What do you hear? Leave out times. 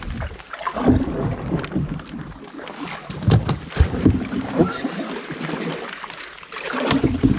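Canoe paddling: paddle strokes splashing, with knocks of the paddle on the hull.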